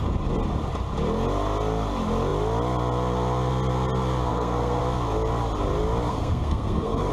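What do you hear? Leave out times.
Polaris RZR side-by-side's engine heard from inside the cab under hard rally driving, the revs climbing and dropping again and again as the throttle comes on and off.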